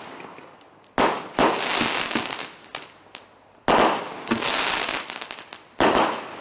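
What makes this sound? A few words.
firework cake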